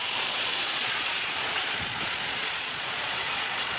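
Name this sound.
wind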